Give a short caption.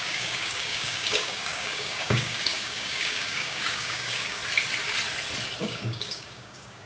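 Bathroom sink tap running while soapy hands are rinsed under the stream, with splashing from the hands.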